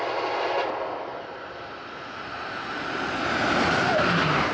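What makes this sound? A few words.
train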